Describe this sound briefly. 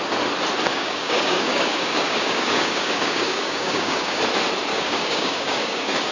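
A fast, rocky mountain river rushing over boulders: a loud, steady rush of whitewater.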